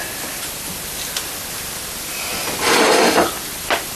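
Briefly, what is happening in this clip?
Crisp toasted sandwich and its plate being handled.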